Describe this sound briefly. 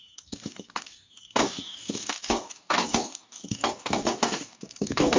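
Fireworks going off: aerial shells bursting with sharp bangs.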